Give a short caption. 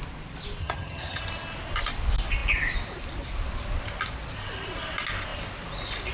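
Dry sticks and bark being handled and fed into a wood fire in a clay hearth, giving scattered faint clicks and snaps. Birds chirp in the background in short runs of high notes.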